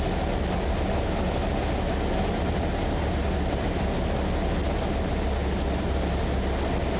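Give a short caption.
Steady, loud drone inside the cabin of a Cessna 152: its engine, propeller and rushing air.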